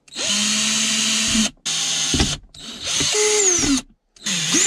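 Cordless drill boring pilot holes through a plastic armrest base into the car's plastic center console, run in about four short bursts on the trigger. The motor pitch dips and rises in the later bursts.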